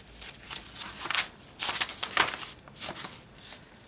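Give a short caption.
Pages of a handmade paper journal being turned and handled: dry paper rustling and flapping several times, with quieter handling between.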